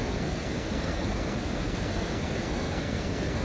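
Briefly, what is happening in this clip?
Steady, deep roar of floodwater pouring through a dam's open sluice gates and churning in the turbulent river below, a flood-season release to lower the reservoir level.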